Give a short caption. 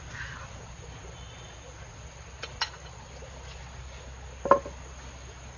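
Insects droning in one steady high tone, with a few short clicks or knocks over it.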